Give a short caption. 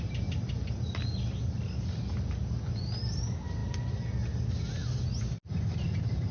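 Birds chirping now and then, short single calls that mostly slide up in pitch.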